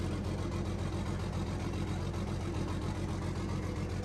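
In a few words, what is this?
loader engine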